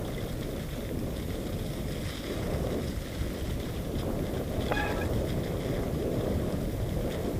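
Mountain bike rolling down a snowy trail: a steady low rumble of tyres in snow and wind on the bike-mounted camera's microphone, with a short high squeak about four and a half seconds in.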